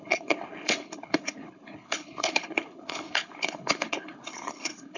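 Fingernails picking and scratching at tape on a cardboard box: a run of irregular sharp clicks and ticks, about three or four a second, with the loudest about a second in and again past three seconds.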